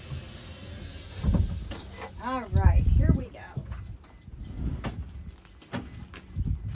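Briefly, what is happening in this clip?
School bus engine idling.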